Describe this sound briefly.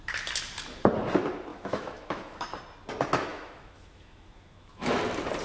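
Handling noises of acrylic painting work.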